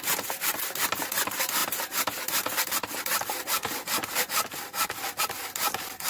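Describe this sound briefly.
Stanley hand saw cutting through a thick wooden board in fast, steady back-and-forth strokes.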